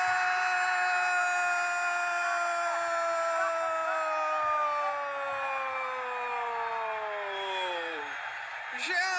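A Brazilian TV football commentator's drawn-out goal shout, 'goooool', held as one long note for about nine seconds and slowly falling in pitch. Ordinary commentary speech starts again near the end.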